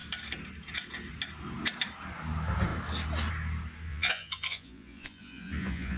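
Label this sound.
impact wrench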